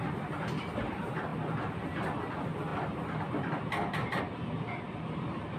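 Commercial kitchen background noise: a steady mechanical rumble with a low hum, and a quick run of sharp metal clinks about four seconds in.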